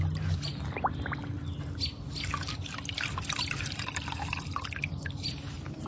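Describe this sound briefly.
Water sloshing and dripping in a plastic bucket of TSP cleaner solution as a cloth rag is dunked and wrung out.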